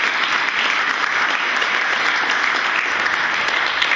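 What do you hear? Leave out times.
Audience applauding: steady clapping from a roomful of people.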